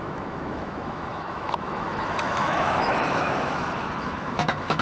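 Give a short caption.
Wind and road noise rushing over a handlebar-mounted action camera's microphone while cycling, swelling and fading, with traffic running on the road alongside.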